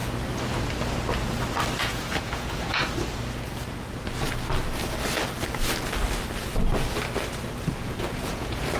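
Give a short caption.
Handling noise of vinyl and fabric cases being packed into a tote bag: scattered light clicks, taps and rustles.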